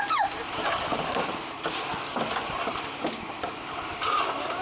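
A dog moving about inside a large pipe tunnel: scattered knocks and scrapes of its feet against the pipe, the sharpest about a second in.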